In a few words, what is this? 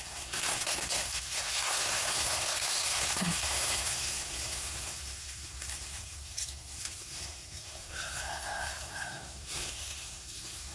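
rooster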